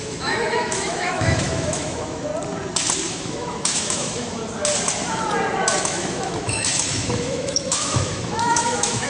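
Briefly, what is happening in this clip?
Long jump rope turned by two turners, slapping the wooden gym floor in a steady run of sharp slaps.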